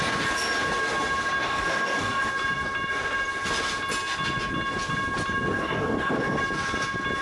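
Freight train, hauled by EMD SD9 diesels, rumbling on out of sight and slowly fading, with steady high-pitched tones held throughout.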